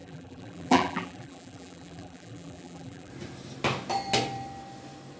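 Metal kitchen utensils clinking: one sharp knock about half a second in, then three quick knocks about three and a half seconds in, one leaving a short metallic ring.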